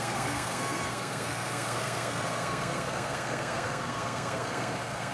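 A heavy engine idling steadily, under a constant hiss.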